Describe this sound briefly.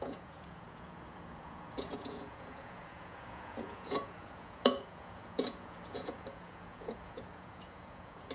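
Irregular metallic clicks and clinks of hand tools working on a Victor induction phonograph motor as a nut is tightened down, with a few sharper clinks standing out.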